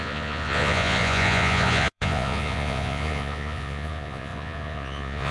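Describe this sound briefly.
Eicher tractor's diesel engine running under load as it drags a cage-wheeled cultivator through wet paddy mud.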